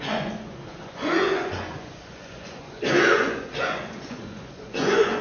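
A person coughing and clearing their throat: several short coughs at uneven intervals, the loudest about three and five seconds in.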